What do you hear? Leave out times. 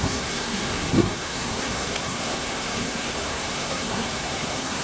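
Special train hauled by steam locomotive 44 1486-8 running, heard from a carriage window: a steady rumble of the moving train and rushing air.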